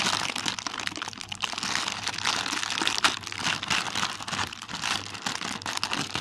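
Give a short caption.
Plastic wrapper of an instant noodle packet crinkling and crackling as it is handled and torn open, a continuous run of small crackles.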